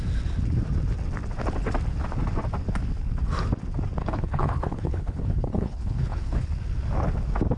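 Wind buffeting an action camera's microphone during a fast mountain-bike descent, with many short knocks and rattles from the Orbea Rallon R5 29er's tyres, chain and frame over rough trail.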